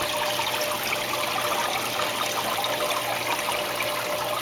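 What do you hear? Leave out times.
Aquarium water running and splashing in a steady rush, as from the tank's filter return, over a faint low hum.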